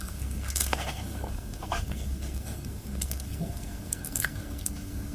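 Steel spoon cutting through soft, milk-soaked cake and clicking and scraping against a ceramic plate: a scattering of faint, sharp clicks over a low steady hum.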